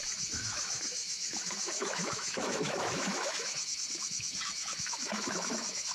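Water splashing and sloshing as a hooked carp is played at the surface by a wading angler, loudest in a burst about two and a half seconds in. A steady chorus of insects chirps in rapid pulses throughout.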